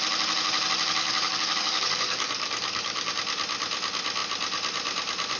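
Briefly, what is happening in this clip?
Multi-needle embroidery machine stitching gold thread lettering into a terry towel, a fast, even, mechanical stitching rhythm.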